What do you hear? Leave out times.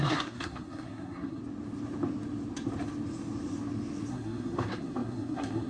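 JCB backhoe loader's diesel engine running steadily under load as its backhoe bucket digs into a rocky bank.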